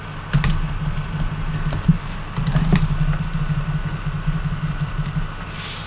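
Computer keyboard being typed on: faint, scattered single keystrokes, a few seconds apart at first, then a quicker cluster of taps near the end.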